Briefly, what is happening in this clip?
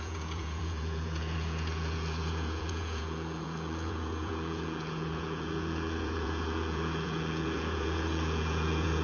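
EGO battery-electric zero-turn mower running while mowing, a steady motor hum with the whir of the cutting blades.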